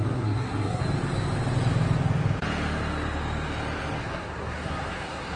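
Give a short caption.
Steady mechanical running noise.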